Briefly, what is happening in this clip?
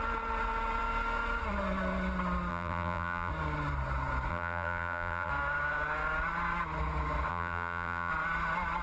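Two-stroke racing kart engine at full race pace, heard onboard, its pitch rising and falling through the corners.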